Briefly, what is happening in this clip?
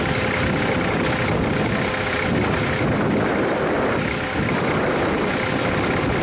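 A long train of coal hopper wagons rolling past: a steady rumble and rattle of steel wheels on rail. A thin, steady whine runs through it.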